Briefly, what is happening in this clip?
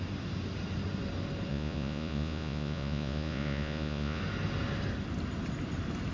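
Strong wind buffeting the microphone, a steady gusty rumble over the sea.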